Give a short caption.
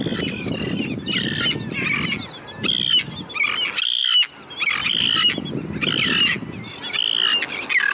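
A mixed flock of royal terns, black skimmers and gulls calling, with many short, harsh calls overlapping continuously.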